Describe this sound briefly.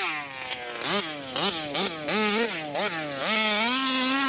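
Taylor RC 55cc two-stroke engine of a large-scale RC truck being driven, revving up and down over and over.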